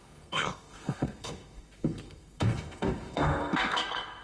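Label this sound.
thuds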